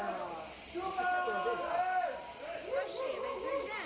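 Several people talking at once nearby, their voices overlapping, with a steady high hiss underneath.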